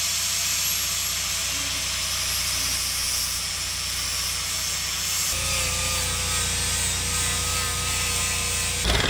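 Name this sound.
cutting torch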